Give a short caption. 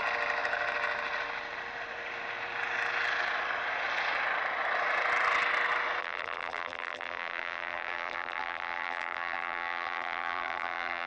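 Air ambulance helicopter flying close by as it comes in to land.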